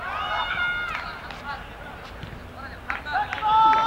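Men shouting across a football pitch: one long call just after the start and another near the end, with a few sharp knocks between.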